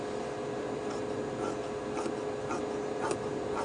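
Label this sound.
scissors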